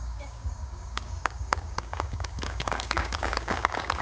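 Audience clapping: a few scattered claps about a second in, building into steady applause from about halfway, over a steady low rumble.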